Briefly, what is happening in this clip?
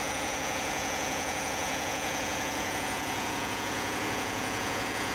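Cummins ISX15 15-litre inline-six diesel engine idling steadily, heard close up in the engine bay.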